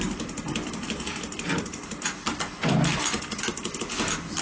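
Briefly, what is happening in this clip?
ThyssenKrupp hydraulic elevator's doors and door mechanism rattling and clicking rapidly as the door-close button is worked.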